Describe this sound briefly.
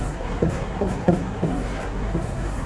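Marker pen writing on a whiteboard: a series of short, faint strokes and taps as letters are written, over a low steady hum.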